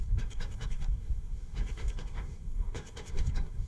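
A coin scratching the coating off a lottery scratch-off ticket in quick rasping strokes, in three short bursts with brief pauses between them.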